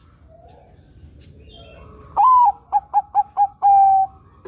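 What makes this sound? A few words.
zebra dove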